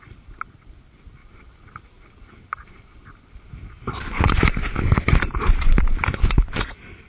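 Gloved hands handling a GoPro camera housing: about three seconds of loud rubbing and knocking on the camera, starting about four seconds in and stopping suddenly.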